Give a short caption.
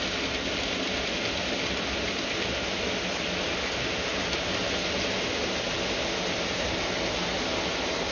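N gauge model trains running on the layout's track: a faint, steady rolling hiss of small wheels on rail.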